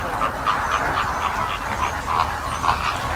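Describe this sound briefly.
A flock of greater flamingos calling: a continuous chatter of many short calls.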